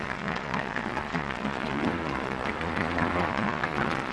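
7mm O-gauge model trains running on the track: a steady rumbling clatter with many rapid light clicks.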